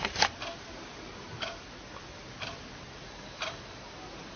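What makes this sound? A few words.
wall clock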